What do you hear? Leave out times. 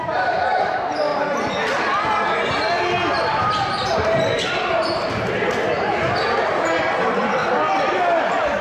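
A basketball being dribbled on a hardwood gym floor during game play, under a steady background of crowd chatter that carries in the gym.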